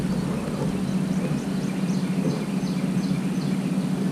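Steady low hum of a bow-mounted electric trolling motor easing the boat forward. In the middle, a bird gives a string of short, high, falling chirps.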